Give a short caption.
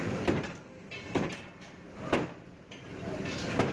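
A cleaver chopping raw chicken on a chopping board.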